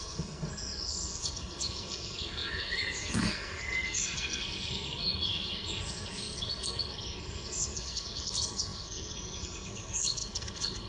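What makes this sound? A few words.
air rifle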